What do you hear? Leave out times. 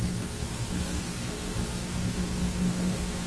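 Steady hiss with a loud mains hum and its overtones, unchanging: playback noise of a blank stretch of videotape, with no recorded sound on it.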